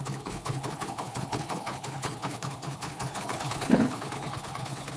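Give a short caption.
Computerized embroidery machine stitching, with a rapid, even run of needle strokes.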